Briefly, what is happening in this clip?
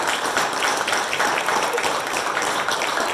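Congregation applauding: many hands clapping together in a steady, dense patter.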